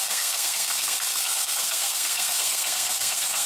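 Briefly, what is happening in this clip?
Miniature live-steam locomotive running, its exhaust beating in a rapid, even rhythm.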